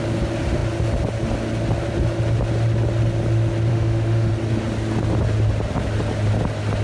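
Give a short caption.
Yamaha 30 hp two-stroke outboard running steadily at cruising speed, driving an aluminium boat, with a steady hum and the rush of water and wind over it.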